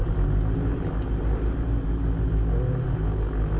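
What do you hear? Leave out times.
Diamond DA42's diesel aircraft engine and propeller idling after start, heard from inside the cockpit as a loud, steady low drone.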